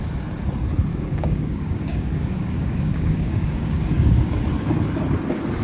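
Wind buffeting the microphone over a low, steady rumble of fire truck diesel engines idling, with a dull thump a little past four seconds in.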